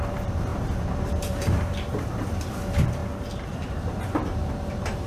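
Carmelit underground funicular railway car running along its track, heard from inside the front cab: a steady low rumble with a faint steady whine and a few scattered knocks and clicks.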